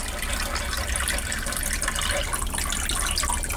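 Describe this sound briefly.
Pistol-grip hose spray nozzle rinsing shampoo out of a dog's coat in a grooming tub: a steady hiss of spraying and splashing water.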